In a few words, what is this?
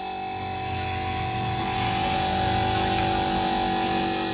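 motorcycle engine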